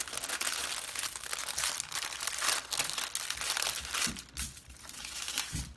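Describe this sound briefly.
Parchment paper and aluminium foil crinkling and rustling as a filled pita wrap is rolled up tightly in them.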